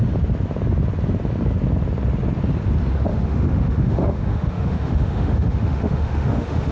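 Low rumble of a vehicle driving along a road, with wind buffeting the microphone throughout.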